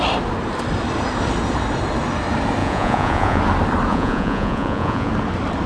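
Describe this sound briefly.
Steady rumble of passing road traffic mixed with wind and rolling noise on an action camera's microphone during a street ride on a mountain bike.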